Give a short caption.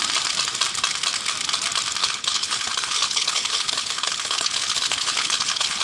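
Many paintball markers firing at once: a dense, unbroken rattle of rapid shots.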